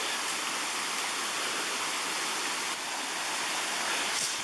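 Hillside stream rushing over rocks as it pours out of two large culverts: a steady rush of water.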